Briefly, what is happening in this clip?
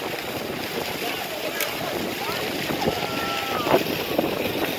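Crowd chatter: many voices talking at once, none close enough to make out, with wind rumbling on the microphone.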